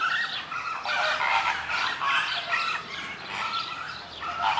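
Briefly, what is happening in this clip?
A flock of greater flamingos calling, with many goose-like honks overlapping continuously.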